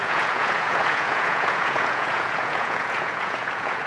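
An audience applauding, easing off slightly near the end.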